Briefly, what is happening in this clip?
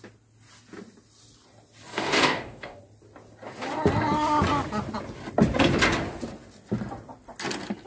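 Chickens clucking in a string of short calls, with a few knocks from handling in the coop.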